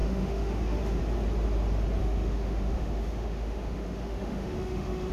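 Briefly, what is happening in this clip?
Cabin noise inside a Gillig 35-foot hybrid trolley-replica bus: a steady rumble of the running drivetrain with a steady hum.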